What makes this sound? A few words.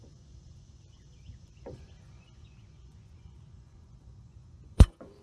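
brake pad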